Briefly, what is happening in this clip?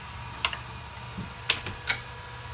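A dozen or so light, irregular clicks and taps, over a steady low hum with a faint high tone.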